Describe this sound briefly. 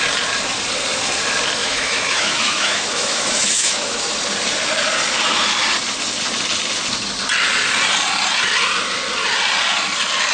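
Kitchen knife blade pressed flat against a large motor-driven whetstone wheel, ground wet on its back face (ura-togi): a steady grinding hiss that swells and eases as the blade is worked across the turning stone.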